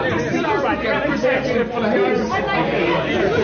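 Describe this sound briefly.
Several men's voices talking over one another, a steady babble of pub chatter with no single clear speaker.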